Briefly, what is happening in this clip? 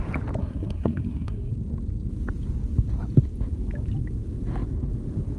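Creek current heard through a camera held underwater: a muffled low rumble of flowing water, with scattered sharp clicks and pops from the stream.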